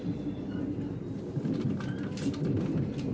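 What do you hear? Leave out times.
Cabin noise of a Stadler FLIRT passenger train on the move.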